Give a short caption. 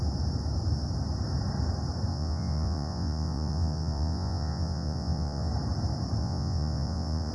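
Steady, unbroken low rumble of industrial machinery from the Casting Solutions metal-casting plant, with a constant high-pitched hiss above it.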